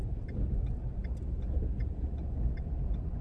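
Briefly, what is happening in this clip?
Ford Super Duty plow truck driving while plowing snow: a steady low engine and road rumble heard inside the cab.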